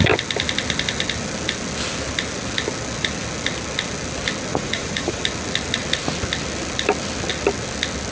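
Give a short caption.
Typing on a tablet's on-screen keyboard.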